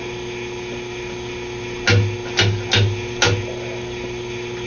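Steady low hum from the powered-up Admiral 16R11 vacuum-tube television, with four sharp clicks about half a second apart near the middle. The set's audio has cut out and no high-voltage oscillator whine is heard: the picture circuits are not running, and something is failing as the set warms up.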